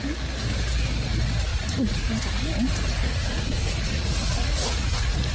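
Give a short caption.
Pork legs frying in bubbling oil and sauce in a wok.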